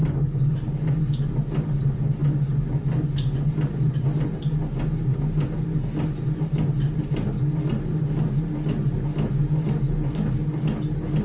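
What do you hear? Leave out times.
Electric sewing machine sewing steadily, its motor humming under rapid needle ticks as the needle punches through a paper practice sheet.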